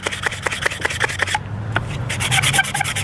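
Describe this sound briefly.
Hand sanding of a pine push stick with sandpaper wrapped around a block: quick back-and-forth strokes in several runs, with a few brief pauses between them.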